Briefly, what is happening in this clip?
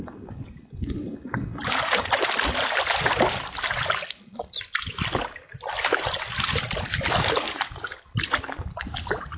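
Water splashing and sloshing in two long bursts as a hooked perch is played at the surface and reeled in to a wading angler, with low wind rumble on the microphone.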